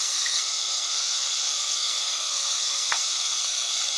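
Sawmill band saw running with a steady, high-pitched hiss as its blade saws timber, with a single sharp click about three seconds in.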